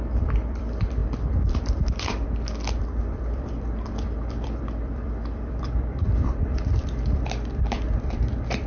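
Shiba Inu biting and crunching on a large jerky-wrapped chew bone, with sharp crunches around two seconds in and again near the end, and quieter gnawing in between.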